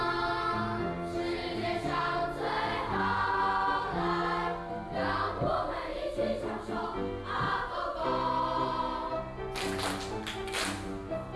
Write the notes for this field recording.
Students Choir, Vocal exercises